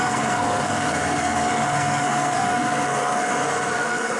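The Bakers stand mixer's electric motor running at speed 2, a steady whine with a constant hum beneath it.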